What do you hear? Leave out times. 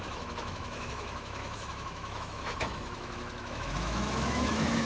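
International ACCO side-loader garbage truck running while its arm lifts and empties a wheelie bin.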